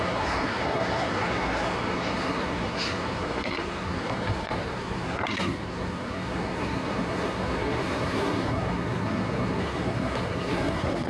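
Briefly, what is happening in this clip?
Steady background rushing noise with a few sharp clicks and knocks.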